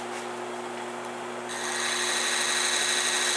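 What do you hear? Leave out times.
Wood lathe running with a parting tool cutting into a spinning segmented wooden bowl: a steady hiss of the cut over the motor's hum.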